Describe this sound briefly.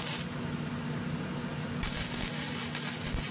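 MIG welding arc running in two short welds on an exhaust manifold.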